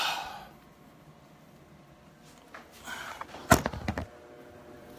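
Handling noise from a phone being moved and bumped: a short breathy rush of noise at the start, then some rubbing and a quick cluster of loud knocks a little under four seconds in.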